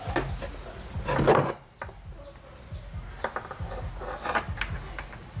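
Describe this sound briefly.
A few faint knocks and handling noises.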